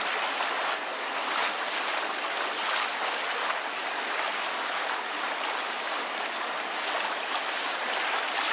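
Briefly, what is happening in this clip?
Water lapping and splashing against a surface as rain falls: a steady hiss with many small, irregular splashes.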